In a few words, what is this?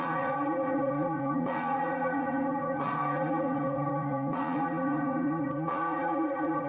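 church bell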